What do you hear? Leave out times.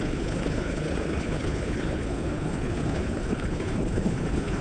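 Go-kart engine running hard on board a racing kart, its pitch rising and falling again and again as it accelerates out of corners and backs off into them, with a constant rushing noise over it.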